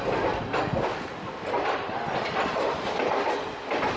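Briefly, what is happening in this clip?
Passenger train running on the rails: wheels clattering over rail joints and points, irregular sharp clanks over a steady rumble of the moving coaches.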